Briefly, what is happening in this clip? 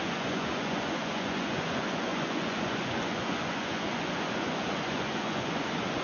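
Mountain creek rushing over rocks and a small cascade: a steady, unbroken hiss of flowing water.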